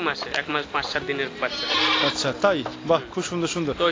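Goats bleating in a pen, mixed with people talking.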